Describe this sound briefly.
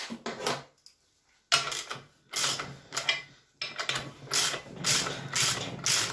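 Valve being lapped into its seat in a Honda K20A2 cylinder head.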